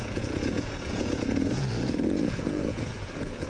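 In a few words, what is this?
motorcycle engine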